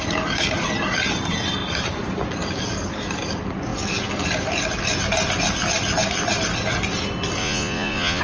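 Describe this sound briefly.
Wire whisk stirring a milk powder, milk and sugar mixture in a dark coated kadai: a continuous scraping and rubbing of the wires against the pan.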